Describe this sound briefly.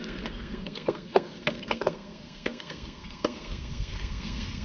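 Wind rumbling on the microphone over the noise of a vehicle on the move.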